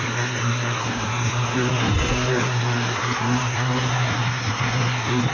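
Yangda Sky Whale electric VTOL drone's propellers running steadily under multi-rotor power: a loud, even drone with a constant low hum under a wide rush of propeller noise.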